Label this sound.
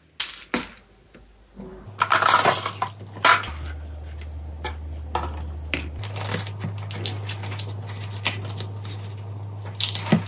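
packaging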